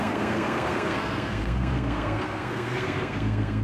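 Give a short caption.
Road traffic with a motor vehicle's engine running.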